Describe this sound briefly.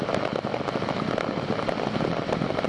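Heavy rain falling, a loud, steady, dense crackle of drops with many sharp single drop hits through it.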